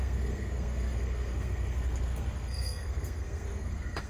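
A passing truck's low engine rumble, slowly fading as it moves away.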